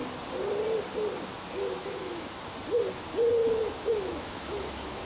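Low cooing calls of a bird: soft single-pitched notes in a few short phrases, with a longer note in the middle of the last phrase.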